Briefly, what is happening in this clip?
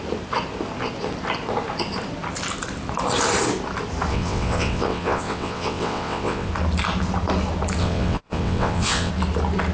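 Close-miked mukbang eating sounds: wet chewing, smacking and slurping of beef meatballs and rice vermicelli in spicy chili broth, with a fork and wooden spoon now and then clinking on the dish.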